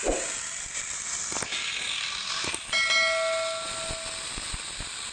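Angle grinder fitted with a Hoyoma chainsaw attachment running steadily, its chain cutting through a mango limb with a high hissing whine. There is a thump just after the start, and a click and a short ringing chime about two and a half seconds in.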